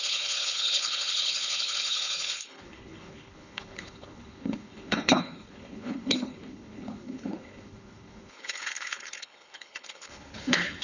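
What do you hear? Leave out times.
Clinks and taps of a steel rule and square mild-steel bar handled on a bench.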